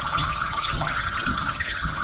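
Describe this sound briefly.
Water splashing and trickling as 8 ounces are poured as simulated rain onto mulch-covered soil.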